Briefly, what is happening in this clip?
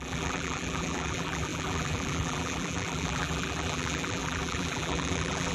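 Tractor's diesel engine running steadily while riding along.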